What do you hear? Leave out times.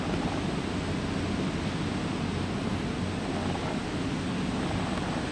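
Steady roar of ambient noise in a large warehouse hall, with a low hum underneath and no distinct events.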